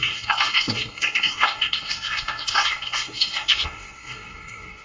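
Metal spoon stirring wet gram-flour and yogurt batter in a bowl just after water has been poured in, making irregular wet clicks and drips. The clicking stops about four seconds in.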